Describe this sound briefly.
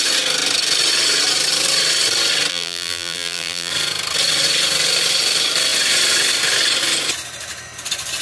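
Wood lathe motor humming steadily while a hand-held turning tool cuts into a spinning block of root wood.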